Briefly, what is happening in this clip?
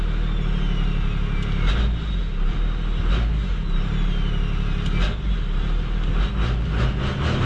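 5.9-litre 12-valve Cummins turbo diesel working against its newly fitted exhaust brake, the engine note rising and falling. A high whistle falls in pitch several times.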